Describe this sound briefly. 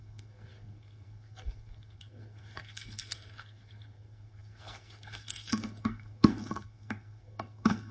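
Glitter slime being squished and handled by hand.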